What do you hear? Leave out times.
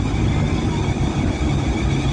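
South Western Railway Class 444 Desiro electric multiple unit pulling away, its traction motor whine climbing steadily in pitch as it gathers speed and passes, over a low rumble.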